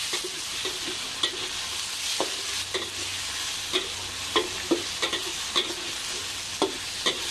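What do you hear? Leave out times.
Tomato, onion and garlic sizzling in a little oil in a stainless-steel wok, with a metal spatula scraping and clinking against the pan in irregular strokes as they are stirred.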